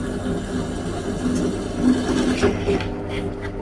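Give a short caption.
A steady low mechanical hum with light scraping and clicking of metal parts being handled.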